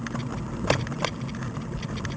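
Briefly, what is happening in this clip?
A bike riding over a rough forest track: a steady low hum with frequent knocks and rattles over the bumps.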